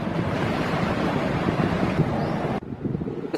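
Wind buffeting the microphone over the steady wash of sea surf, a continuous rushing noise that drops away sharply about two and a half seconds in.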